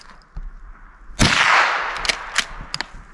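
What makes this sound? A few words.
rifle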